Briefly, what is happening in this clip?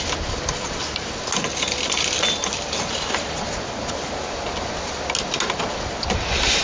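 Small metal bolts clicking and clinking as fingers lift them out of an LPG vaporizer's cover: a few sharp, scattered clicks over a faint steady low hum.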